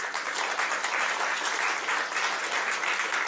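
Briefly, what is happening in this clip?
Audience applauding, the clapping starting abruptly and holding steady.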